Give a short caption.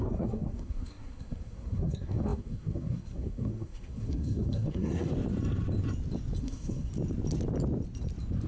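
Metal climbing hardware (carabiners and cams racked on a harness) clinking and jangling irregularly with the climber's moves, over a continuous low rumble on the microphone.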